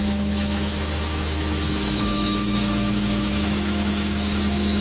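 Gravity-feed air spray gun hissing steadily as it sprays gel coat, with a steady low hum underneath.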